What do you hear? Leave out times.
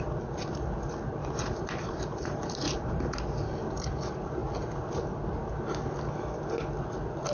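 Clear glitter slime being poked in its plastic jar and pulled out onto a table.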